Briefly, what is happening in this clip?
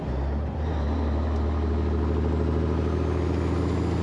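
Caterpillar 3406B diesel of a cabover Peterbilt semi pulling hard through the gears. The engine note climbs.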